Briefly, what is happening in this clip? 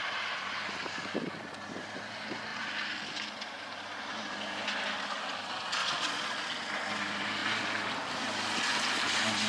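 Peugeot 205 rally car driven hard on a wet loose-surface track, approaching, passing and driving away. Its engine pitch climbs and drops repeatedly through gear changes and lifts.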